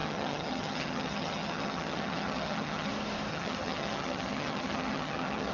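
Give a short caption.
Heavy diesel earthmoving machinery at work, a large Volvo excavator loading an articulated dump truck. The big diesel engines run under load that changes now and then, over a dense, steady rattling and clanking of metal.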